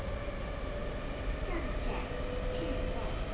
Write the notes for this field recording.
Take the MRT, In the compartment